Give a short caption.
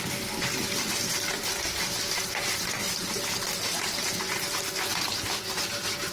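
Toothbrush scrubbing a wet computer keyboard under running tap water: a steady watery hiss with rapid scratchy bristle strokes across the keys.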